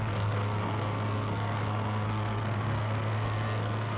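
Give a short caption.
A vehicle engine under way.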